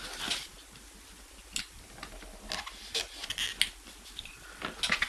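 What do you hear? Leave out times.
Knife blade cutting through a scrap of thin leather on a cutting mat: an irregular run of short, scratchy slicing strokes.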